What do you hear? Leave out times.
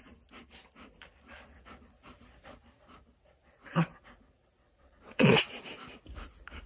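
Golden retriever and puppy play-wrestling.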